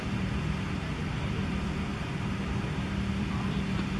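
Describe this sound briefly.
A steady, unbroken low mechanical drone with a constant hum, like a running engine.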